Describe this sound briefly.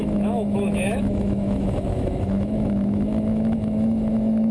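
Renault Clio Sport rally car's engine heard from inside the cabin, driven hard. Its pitch climbs and drops again and again as it accelerates and lifts between chicanes.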